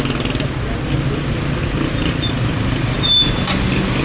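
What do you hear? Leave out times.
Street traffic: cars and motorcycles driving past with their engines running.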